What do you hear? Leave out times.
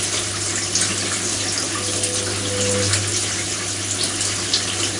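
Hoover Nextra front-loading washing machine tumbling a wash: the drum motor hums steadily while water and wet net curtains slosh and splash inside the drum.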